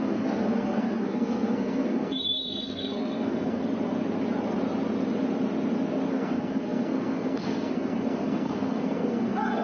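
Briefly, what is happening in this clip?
Steady murmur of spectators' and players' voices.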